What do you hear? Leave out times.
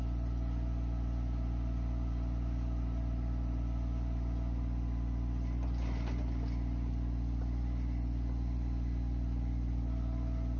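Massey Ferguson GC1723E compact tractor's diesel engine running steadily at a constant speed while its backhoe digs a trench.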